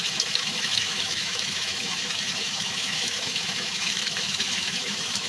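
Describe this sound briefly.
Running water: a steady, even rush of flowing water.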